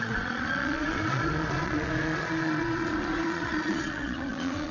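A car's engine held at high revs during a burnout, its tyres spinning, the pitch wavering slowly up and down.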